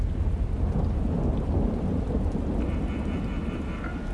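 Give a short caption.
Heavy rain with thunder rumbling throughout.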